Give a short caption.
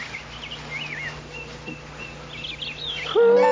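Birds chirping throughout: many short rising and falling calls.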